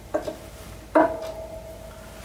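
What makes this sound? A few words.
hydraulic press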